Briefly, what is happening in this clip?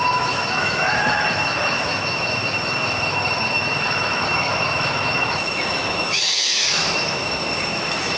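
Forest insects: a steady high-pitched whine at two pitches.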